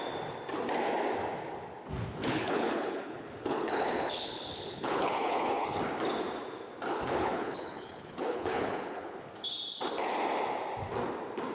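Squash rally: the ball cracks off rackets and walls about once a second, each hit echoing in the enclosed court. Rubber-soled shoes squeak briefly on the wooden floor between shots.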